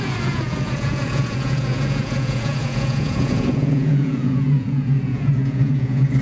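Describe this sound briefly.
Chevrolet 350 small-block V8 with headers and a 2.5-inch Flowmaster exhaust running and revving up and down. A high whine from its gear-drive timing set rises and falls with the revs.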